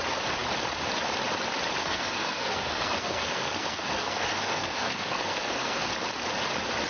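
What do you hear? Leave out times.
Water pouring steadily from an irrigation pipe into a shallow muddy pool, an even rushing splash.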